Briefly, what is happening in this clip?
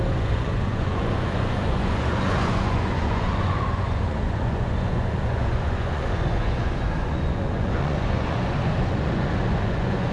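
Steady street traffic noise, with no single sound standing out.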